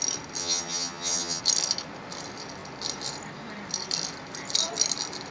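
Rattle inside a hollow plastic cat-toy ball, jingling in several short bursts as a kitten bats and bites at it.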